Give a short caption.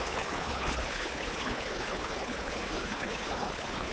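Water rushing and splashing through a wooden, chambered fish ladder and down into its stone-lined outflow channel.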